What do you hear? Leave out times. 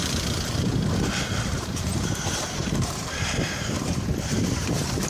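Wind buffeting the microphone of a moving bicycle, with rumble from the wheels rolling over asphalt and brick paving.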